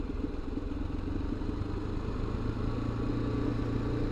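Motorcycle engine running at a steady, even note.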